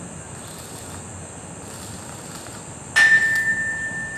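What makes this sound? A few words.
metal clang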